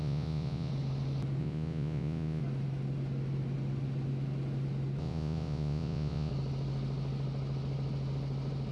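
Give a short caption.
Helicopter in flight, heard from inside the cabin: a loud, steady engine and rotor drone with one strong low hum.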